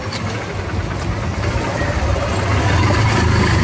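Motorbike engine running while riding, a steady low hum under road noise, getting louder about three seconds in.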